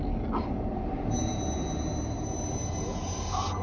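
Dark psytrance intro: a dense, low rumbling drone, with a shrill screeching sound laid over it from about a second in. The screech holds steady high tones and cuts off suddenly just before the end.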